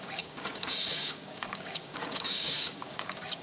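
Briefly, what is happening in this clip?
Fully automatic single-head terminal crimping machine cycling.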